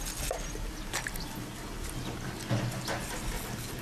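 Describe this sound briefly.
Cleaver chopping banana blossom on a wooden chopping block.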